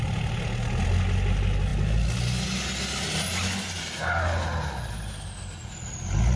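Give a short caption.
Ford Super Duty pickup's Power Stroke diesel engine heard at the exhaust pipe, running loudly and revved up a few times.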